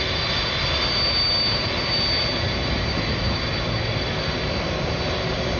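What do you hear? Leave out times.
Airliner engine noise running steadily.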